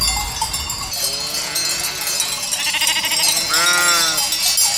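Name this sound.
livestock bells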